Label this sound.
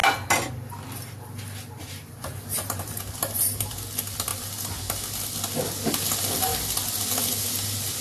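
frying pan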